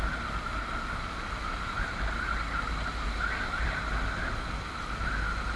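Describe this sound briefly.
Motorcycle riding on the road: heavy wind buffeting on the helmet microphone over the steady drone of the engine.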